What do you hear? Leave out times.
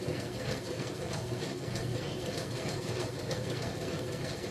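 Homemade magnet-coupled crankshaft engine rig running, driven by its small 12 V electric motor and turning heavy flywheels: a steady mechanical whir with a fast, even clatter of moving linkages.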